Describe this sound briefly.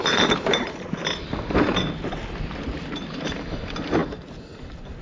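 Long-handled trash grabber clicking and rattling as it holds a glass bottle.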